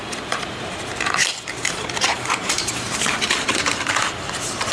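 Small cardboard product carton being opened by hand: a string of light clicks and scrapes of card, with one sharper snap about one and a half seconds in.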